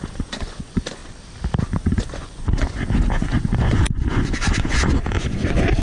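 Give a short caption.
Boots trudging through thick, sticky flood mud, a run of irregular dull steps and crunches.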